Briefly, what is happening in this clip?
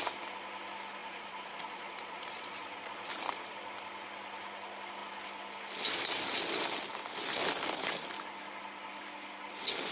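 Electric poultry-plucking machine: a belt-driven drum with plucking fingers hums steadily as it spins.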